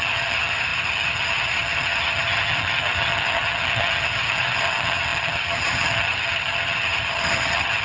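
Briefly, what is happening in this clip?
Suzuki DR800's big single-cylinder engine running steadily at cruising speed, mixed with a constant rush of wind and road noise on the microphone.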